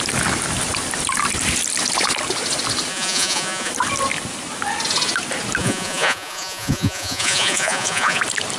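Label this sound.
water splashing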